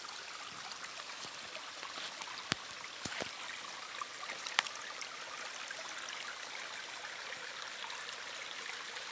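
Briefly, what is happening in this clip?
Shallow forest stream running over stones and pebbles, a steady trickle of water.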